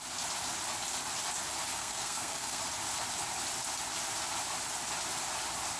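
Heavy rain falling steadily on a waterlogged lawn: a dense, even hiss, with the odd louder drop striking close by.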